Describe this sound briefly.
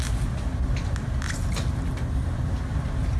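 Short, scattered scratchy rustles from gloved hands working a surgical skin marker and a plastic ruler over hair and scalp, heard over a steady low hum.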